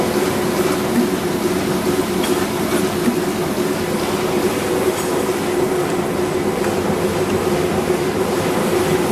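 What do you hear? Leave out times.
Offset printing press running steadily: a continuous mechanical rumble with a constant hum.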